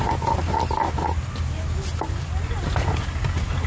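Firewood knocking against the clay of a tandoor as it is loaded by hand, a sharp knock about two seconds in and a softer one near three seconds. During the first second an animal calls in a quick repeated series, about four calls a second.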